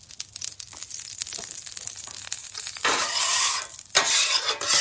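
Oil squirted onto a hot steel flat-top griddle crackles faintly, then a bench scraper is pushed across the griddle top in two long scraping strokes starting about three seconds in.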